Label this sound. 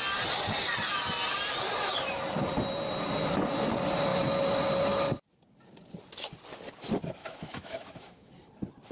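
circular saw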